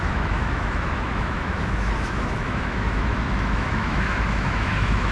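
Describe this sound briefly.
Steady low rumble of distant road traffic, with no single passing event standing out.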